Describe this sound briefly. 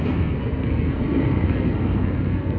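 Motorcycle engine running under way, with heavy wind rumble on the camera microphone.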